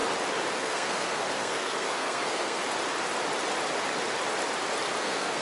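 Steady water noise outdoors: an even hiss with no single splashes or clicks standing out.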